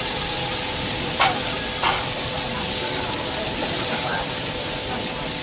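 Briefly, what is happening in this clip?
Kobe beef steaks sizzling on a steel teppanyaki griddle, with four sharp clinks of the chef's knife and fork against the plate.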